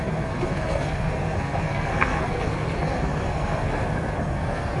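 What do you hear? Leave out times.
Small waves washing over a rocky shoreline.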